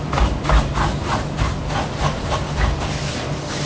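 Dusting brush swept in quick back-and-forth strokes over the knobs and panel of a dusty mixing console, bristles brushing and rubbing about four strokes a second.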